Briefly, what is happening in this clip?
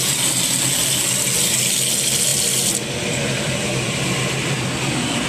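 Kitchen tap running hard into a sink holding water and live crabs, a steady splashing hiss as the crabs are rinsed, over a steady low hum.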